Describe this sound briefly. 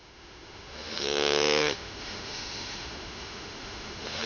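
A nine-week-old Bernese Mountain Dog puppy snoring in its sleep.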